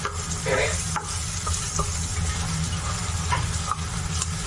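Chopped onions sizzling as they fry in a pan over a high gas flame, while a long-handled spoon stirs and scrapes them around the pan in a few short strokes. A steady low hum runs underneath.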